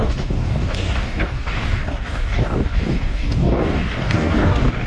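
Heavy wind rumble on the microphone of a mountain bike descending a dirt trail, with tyre noise and many short rattles and knocks from the bike over the bumps.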